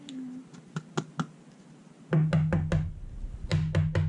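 A few soft clicks, then two quick runs of four or five sharp taps each, about a second apart: a baseball card in a clear plastic holder being tapped against the tabletop.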